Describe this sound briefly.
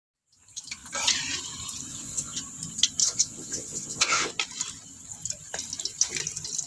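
Hot oil sizzling and crackling as batter fritters deep-fry in a wok, with many small pops.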